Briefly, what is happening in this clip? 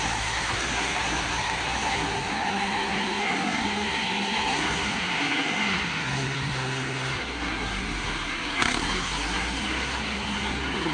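Swaraj diesel tractor engine labouring under the load of a full sand trolley, its revs rising and falling as it pulls through mud and water.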